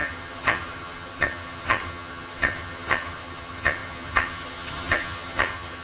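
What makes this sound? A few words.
clock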